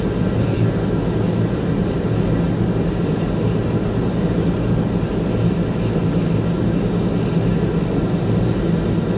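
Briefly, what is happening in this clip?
Steady drone of a Boeing 747-200's engines at taxi power, heard inside the passenger cabin. It is a low, even hum with a few held tones and no spool-up.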